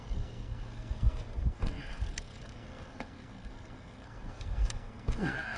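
Mountain bike rolling down a dirt trail: low rumble of tyres and wind on the helmet-mounted mic, with a few sharp clicks and rattles from the bike.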